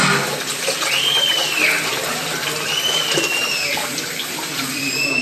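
Tap water running steadily into a bathroom sink, stirred by a hand testing the water. A held kitten gives three short, high mews over it.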